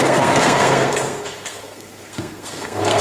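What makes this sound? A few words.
sewing machine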